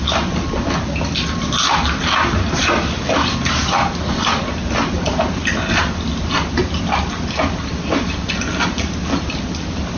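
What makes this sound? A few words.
cutlery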